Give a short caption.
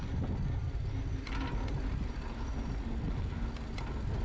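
Steady wind rumble on a bicycle-mounted camera's microphone while riding on a city street, with knocks and rattles from the bike over the road surface.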